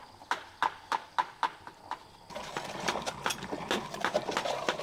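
Sharp knocks at a steady beat of about three to four a second, coming quicker in the second half. About halfway through, a steady rushing sound of running liquid joins them.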